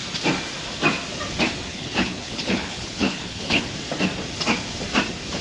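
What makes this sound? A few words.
steam train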